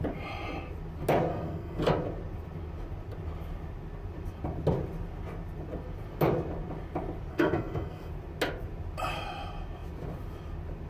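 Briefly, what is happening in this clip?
Sharp metal clicks and taps, about twenty spread irregularly, as a tri-ring retaining clip is worked onto a clothes dryer's drum roller shaft with fingers and a screwdriver.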